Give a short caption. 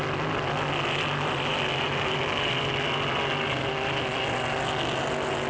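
Racing hydroplane engines running at speed: a loud, continuous engine sound with a slight waver in pitch.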